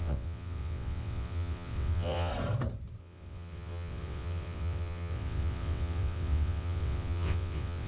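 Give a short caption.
Steady low rumble.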